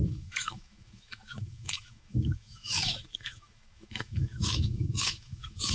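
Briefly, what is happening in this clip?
Sampled excerpt from a 1981 record: irregular crunchy hits, each a low thump with crackling noise above it, coming at uneven intervals with no steady beat.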